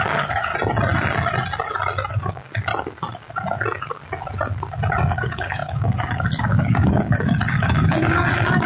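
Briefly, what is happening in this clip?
Wind buffeting the microphone in uneven low rumbles, over the hiss of falling rain.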